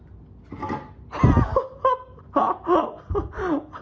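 A person laughing hard in short repeated bursts, starting about a second in.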